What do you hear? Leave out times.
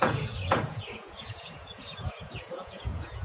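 Birds chirping in the background.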